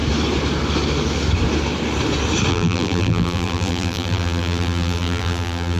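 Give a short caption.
The Maitree Express, a diesel-hauled passenger train, passing with a steady low engine drone and wheels clattering over the rail joints.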